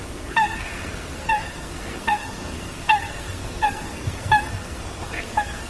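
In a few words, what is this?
goose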